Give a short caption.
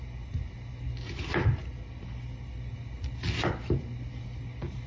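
Diced radish dropped into a pot of water with a short splash.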